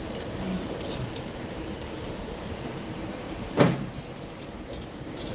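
Light clicks of metal tongs on an air fryer's nonstick basket as pork belly is turned, then a single loud clunk a little under four seconds in as the basket drawer is slid shut into the air fryer, followed by a few small clicks.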